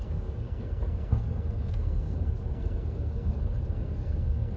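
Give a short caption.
Steady low rumble of a moving road vehicle.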